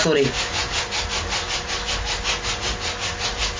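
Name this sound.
background noise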